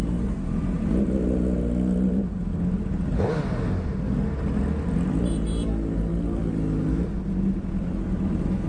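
Motorcycle engine running on the move over a steady low rumble, its note rising and falling. There is a short break with a click near the end.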